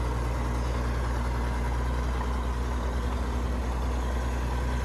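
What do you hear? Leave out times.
Heavy engine idling: a loud, steady, unchanging low drone.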